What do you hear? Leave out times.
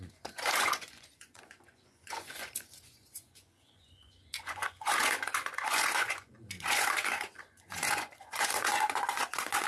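Hard plastic toy fruit and vegetable pieces clattering and knocking together as they are taken out of a plastic basket and dropped onto a mat: a long run of short rattles.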